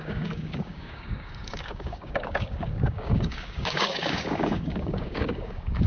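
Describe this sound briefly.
Sharp clicks and knocks of a metal wire fish stringer being handled against a kayak, over a steady low rumble of wind and water.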